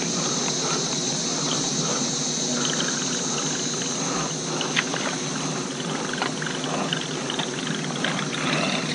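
Steady high-pitched drone of insects, with faint scattered clicks and soft rustles from a baitcasting rod and reel being cranked.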